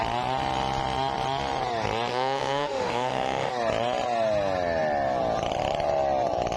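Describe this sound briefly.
Petrol chainsaw ripping lengthwise through a mahogany log, running at high revs under load.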